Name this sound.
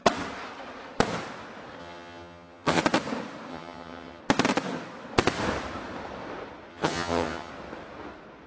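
fireworks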